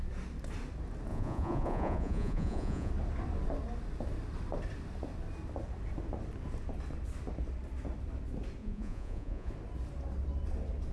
Outside the Supermarket, Great Malvern, Worcestershire, UK - Supermarket
A typical day outside the supermarket. Shopping trollies, people, sliding doors of the supermarket, distant sounds of the large car park.
MixPre 6 II with 2 x Sennheiser MKH 8020s
9 November 2019, 10:42